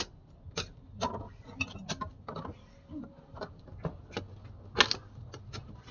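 Sharp, irregular knocks and snaps, two or three a second, with one louder crack about five seconds in: sugarcane stalks being cut and trimmed by hand.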